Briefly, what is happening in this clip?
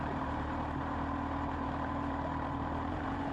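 Kawasaki Z H2's supercharged 998 cc inline-four running steadily at low, near-constant revs.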